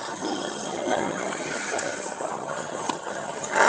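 Gloved hands patting down a person's clothing, with fabric rustling and brushing against the body-worn camera, louder near the end. Faint voices in the background.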